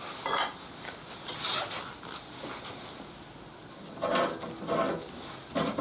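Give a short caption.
Metal-on-metal knocks and clatter as a motorcycle swing arm is lifted off a steel bench and fitted into the frame's pivot. A few separate knocks come first.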